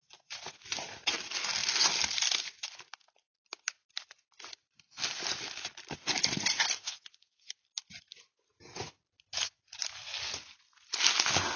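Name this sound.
plastic bag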